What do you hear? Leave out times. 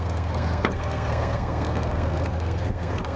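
A car running.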